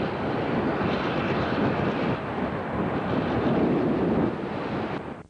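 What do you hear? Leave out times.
Conrail diesel locomotives, including a GP10, with their engines running in a steady loud drone that carries level engine tones.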